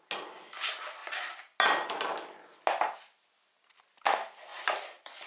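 Flexible spatula scraping meringue out of a plastic mixing bowl and knocking against it, about five strokes, each starting sharply and fading.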